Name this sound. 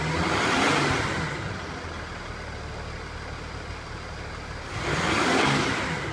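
car engine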